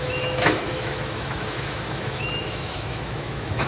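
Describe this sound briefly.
Hitachi EX200 excavator's diesel engine running steadily at a distance while it works in the forest.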